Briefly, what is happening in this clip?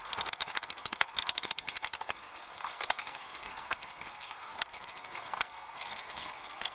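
Hands squeezing wet grated coconut over a stainless steel bowl to press out the first, thick coconut milk (kakang gata).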